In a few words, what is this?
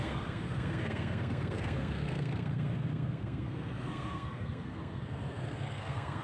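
motorcycle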